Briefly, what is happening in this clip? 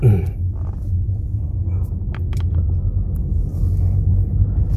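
Steady low rumble of a taxi driving, heard from inside the cabin.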